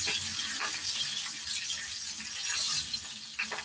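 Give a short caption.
Tuna steak frying in a grill pan, a steady sizzling hiss, with a few clicks from tongs against the pan.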